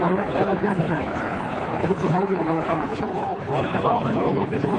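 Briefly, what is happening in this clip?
AH-64 Apache attack helicopter's rotor and twin turbine engines during a display flight, heard under voices.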